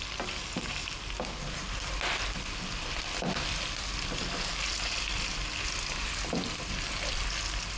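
Battered chicken strips and onion sizzling in hot oil in a wok on high heat, stirred with a slotted spatula that knocks against the pan a few times.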